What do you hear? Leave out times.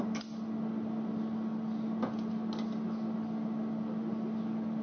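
An electric welding arc on the sheet-metal inner rocker panel.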